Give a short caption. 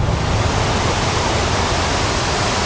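A 2005 Monterey 302 cruiser under way: a steady low engine rumble under a loud rush of wind on the microphone.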